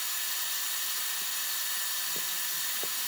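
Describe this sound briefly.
Portable carpet extractor running steadily as its hand tool sprays and sucks water back up through the carpet, a steady hiss.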